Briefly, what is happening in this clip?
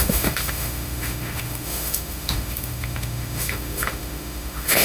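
Small dogs play-wrestling on a bed.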